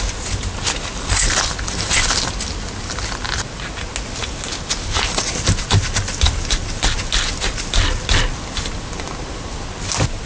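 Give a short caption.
Gloved hands handling small machined aluminium model-engine parts.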